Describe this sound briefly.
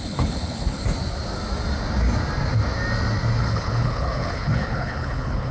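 Bombardier Flexity 2 tram running past and pulling away.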